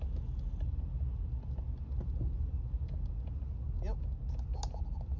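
A car driving slowly, heard from inside the cabin with the windows partly down: a steady low rumble of engine and tyres.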